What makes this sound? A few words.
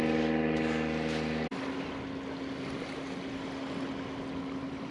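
engine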